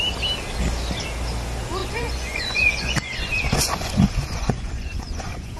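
Outdoor rugby tackling drill on grass: footfalls and a few sharp thuds of players hitting tackle pads, with calling voices and bird chirps over a low outdoor rumble.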